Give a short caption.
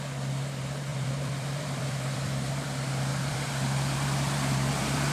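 Land Rover Discovery wading through a river ford.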